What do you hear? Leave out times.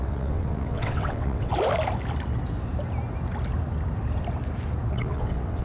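Pool water lapping gently close to the microphone over a low, steady rumble.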